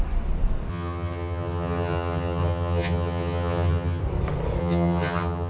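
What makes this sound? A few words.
rumble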